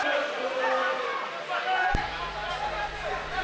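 Shouting voices of players on a football pitch, heard at a distance, then a single sharp click a little past halfway, after which a low hum comes back.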